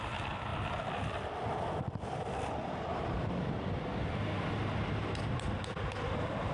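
Longboard wheels rolling fast on asphalt, a steady roar mixed with wind rushing over the microphone. There is a knock about one and a half seconds in and a few sharp clicks near the end.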